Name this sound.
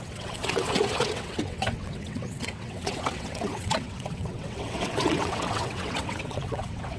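sea waves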